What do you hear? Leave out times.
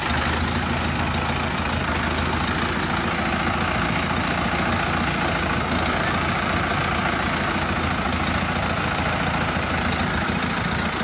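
Preet tractor's diesel engine running steadily at idle.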